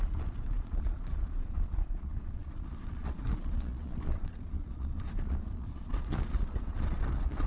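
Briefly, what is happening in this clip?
Heavy RS New Vision electric scooter riding over a rough forest track: a steady low rumble with frequent knocks and rattles as it goes over bumps.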